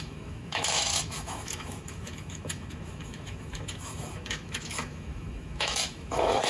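Small metal clicks and a brief scrape as screws on a cart's metal mounting bracket are worked loose with an Allen key. Near the end comes a cluster of sharper metallic clinks, the loudest a single sharp clink of a small metal part or tool being set down.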